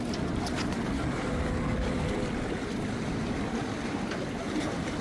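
Steady rush of wind and water aboard a felucca under way, heaviest in the low range, with a few faint clicks.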